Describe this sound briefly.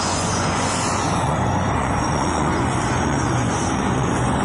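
Helicopter turbine engine running on the ground with its rotor turning.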